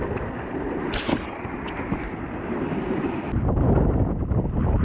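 Mountain bike rolling over a wet, rough track: tyre hiss and splash with the bike rattling, and two brief high squeaks between one and two seconds in. About three and a half seconds in it changes abruptly to heavy wind buffeting the camera microphone, with scattered clicks of gravel and rattle under it.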